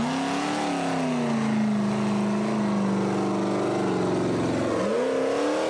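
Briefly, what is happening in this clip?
Off-road rock buggy's engine revving hard in repeated bursts while it crawls up a steep rock ledge.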